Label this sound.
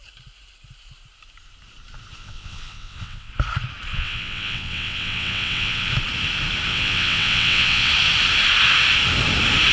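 wind noise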